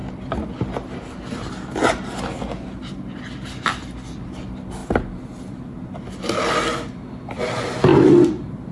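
Handling noise as a two-tone stainless steel bracelet watch is worked off the cushion of its presentation box with cotton-gloved hands: fabric rubbing and scraping against the box, with scattered small clicks from the bracelet links. A rustle comes about six seconds in, and the loudest, brief burst of handling noise about eight seconds in.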